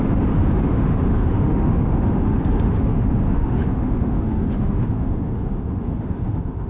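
A moving road vehicle heard from on board: a steady, dense low rumble of engine and road noise, with wind buffeting the microphone.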